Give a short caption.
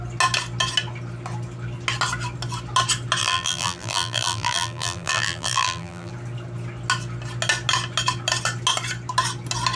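A spoon scraping and tapping against a plastic bowl in quick runs of clicks, with short pauses, as a dissolved chocolate mixture is scraped out into the pot. A steady low hum runs underneath.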